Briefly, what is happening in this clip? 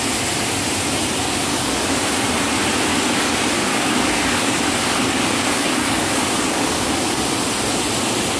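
Steady rush of a waterfall pouring over rocks into a pool, an even, unbroken noise.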